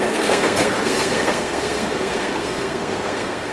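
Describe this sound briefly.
DF4B diesel locomotive running light past.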